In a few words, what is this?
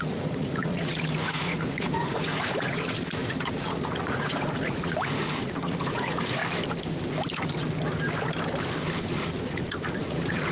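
oars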